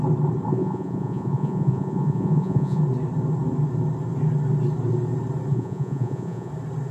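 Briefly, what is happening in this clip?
Car driving through city streets.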